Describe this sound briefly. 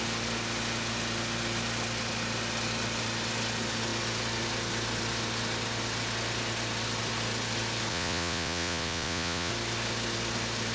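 Tow boat's engine running at a steady speed, a constant hum heard from aboard the boat, with a steady rushing of wake and wind over it.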